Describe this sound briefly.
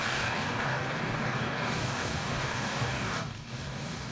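Oxyacetylene torch flame burning with a steady hiss while its flame is being adjusted.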